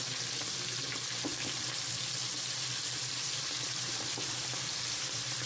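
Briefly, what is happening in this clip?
Flour-coated shrimp deep-frying in hot oil in a wok: a steady sizzle.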